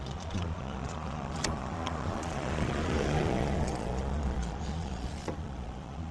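Aluminium handle tube of a laminate floor cutter sliding, scraping and clicking against its aluminium sleeve as it is worked down toward its groove, with scattered sharp metallic clicks and a louder scraping stretch about three seconds in. A steady low hum runs underneath.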